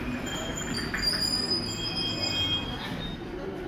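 Indian Railways express coaches rolling slowly to a stop, with a high squeal of several steady tones from about one second to three seconds in as the train brakes.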